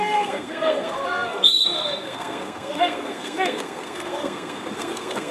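A water polo referee's whistle blown once, a short shrill steady blast about one and a half seconds in, over spectators' voices and splashing in the pool.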